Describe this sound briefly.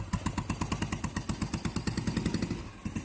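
Old Royal Enfield Bullet's single-cylinder engine running through a Madras-quality silencer, its exhaust beating in a loud, even pulse.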